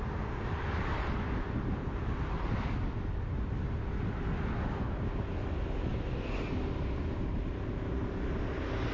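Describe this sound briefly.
A car on the move: steady engine drone with road and wind noise.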